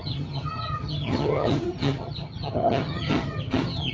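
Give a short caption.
Birds calling.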